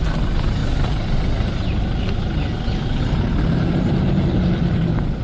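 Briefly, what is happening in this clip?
Toyota Hilux pickup's diesel engine running as the truck drives, with a few light knocks.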